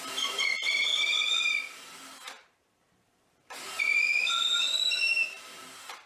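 Handheld electric drill boring into a cedar log tabletop in two runs of about two and a half seconds each, a quieter winding-down tail at the end of each. The bit gives a high, wavering whistle as it cuts, the lumber whistle that comes when the flutes pack with chips and the bit stops digging in.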